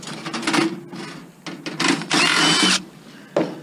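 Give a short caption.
Clicks, knocks and scraping of computer parts and circuit boards being handled and pulled loose.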